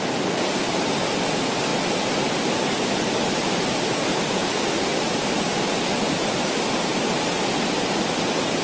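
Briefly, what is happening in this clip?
Waterfall and rocky creek rushing, a steady, unbroken roar of falling water.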